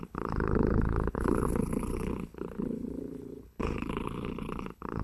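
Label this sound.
cat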